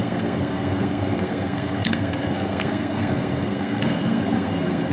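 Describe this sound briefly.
Scattered light clicks and taps from handling the metal chassis of a car stereo head unit and its cable.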